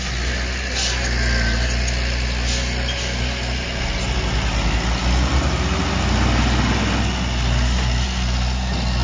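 Heavy diesel engine of earth-moving equipment running steadily, with a few faint sharp clicks over it.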